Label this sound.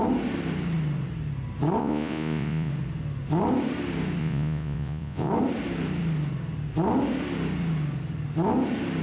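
car engine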